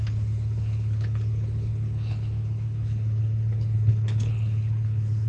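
A Volvo 850's five-cylinder engine idling steadily with a low hum, freshly started and running well.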